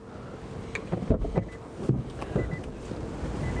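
Rustling and knocks from a handheld camera being moved around inside a car, with a low rumble of wind on the microphone building from about a second in.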